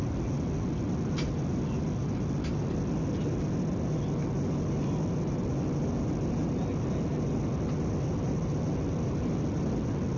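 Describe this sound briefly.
Steady cabin noise of a jet airliner in cruise: an even, low rumble of engines and airflow heard from a window seat.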